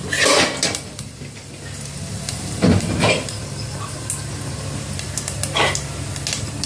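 Mustard seeds, urad dal, fenugreek and cumin sizzling in hot sunflower oil in a steel pot as the tempering heats up. The steady hiss grows about one and a half seconds in, with a few sharp clicks along the way.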